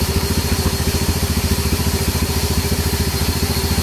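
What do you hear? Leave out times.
Sawmill band saw running steadily with a deep, continuous hum while margosa (neem) timber is pushed through the blade.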